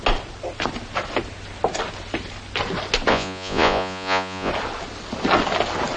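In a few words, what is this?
horse hooves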